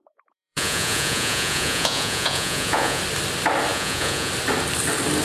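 After about a second of quiet, sliced king oyster mushrooms with peppers and onion sizzle steadily as they are stir-fried in a stainless steel wok, with a few short spatula knocks and scrapes against the pan.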